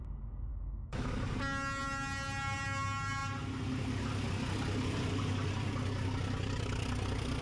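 Road traffic with engines running, and a vehicle horn sounding once about one and a half seconds in, held on one pitch for about two seconds.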